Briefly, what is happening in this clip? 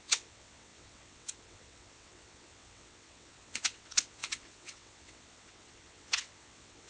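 Plastic 3x3 mirror cube being turned by hand: quick clusters of light clicks and clacks as the layers snap round.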